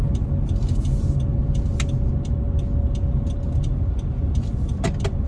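Low rumble of road and engine noise inside the cabin of a 2021 Honda Civic hatchback with a 1.5-litre turbo engine and CVT, driving at low speed. A faint regular tick sounds about three times a second, and two sharper clicks come near the end.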